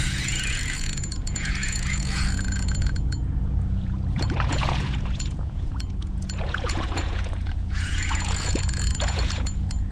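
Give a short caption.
Fishing reel being cranked in spells, its gears whirring, as a hooked redfish is reeled in, with the fish splashing at the surface. A steady low hum runs underneath.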